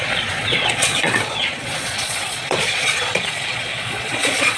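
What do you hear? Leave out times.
Potato slices sizzling as they fry in a steel kadai, stirred and turned with a perforated steel skimmer that clinks and scrapes against the pan again and again.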